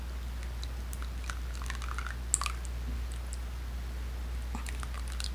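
Thick satti sauce pouring in a thin stream onto satay skewers in a bowl: faint scattered small clicks and splats, with a sharper click about two and a half seconds in and another near the end, over a low steady hum.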